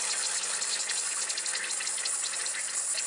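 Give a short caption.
Bezzera Unica espresso machine's vibratory pump buzzing steadily during a shot, with a strong hiss of water flowing through the group head.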